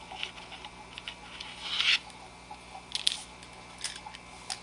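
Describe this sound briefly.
Plastic action figures and their small accessories handled and set down on a cutting mat: scattered light clicks and taps with a few brief rustles.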